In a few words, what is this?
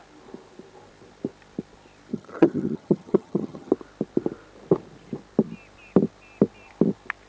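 voices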